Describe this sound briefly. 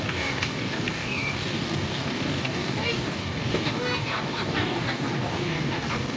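Busy street ambience: a steady wash of traffic noise with indistinct voices chattering in the background.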